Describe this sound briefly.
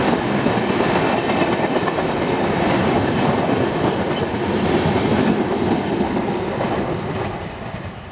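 Indian Railways express of LHB passenger coaches rolling past at speed.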